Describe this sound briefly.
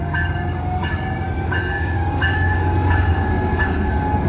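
Amtrak passenger train, hauled by Siemens SC44 Charger diesel locomotives with bilevel cars, rolling past along the platform: a steady low rumble of engine and wheels.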